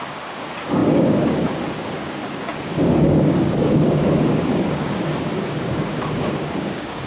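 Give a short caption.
Downpour of steady rain with thunder rolling through.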